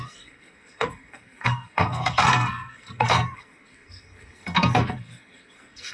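Handling noise from the open amplifier and the phone: a handful of short, irregular knocks and scuffs with quiet between them, the busiest cluster about one and a half to two and a half seconds in.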